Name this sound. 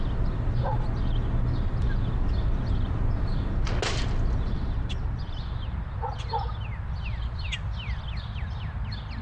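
impacts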